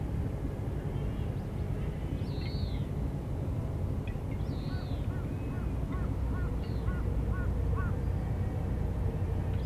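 Birds calling along a river on a spring morning: short, high, downward-arching calls every two to three seconds, and a quick run of about nine softer, lower notes in the middle, over a steady low outdoor rumble.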